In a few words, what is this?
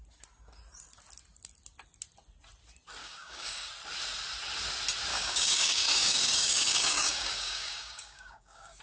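wood lathe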